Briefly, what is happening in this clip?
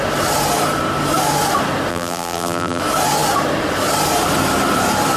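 Small UV flatbed printer printing onto a headphone earcup.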